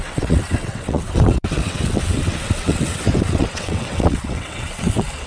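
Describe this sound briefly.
Low rumbling from the Geldingadalir eruption and its nearby lava flow, with irregular crackles and thuds under a steady hiss.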